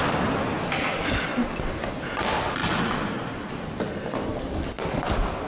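Scattered sharp knocks of floor hockey sticks and puck striking a hard gym floor, about eight irregular hits, echoing in the gymnasium.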